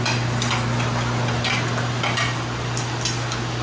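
Light, irregular clicking footsteps on a tile floor, about seven short taps, over a steady low electrical hum.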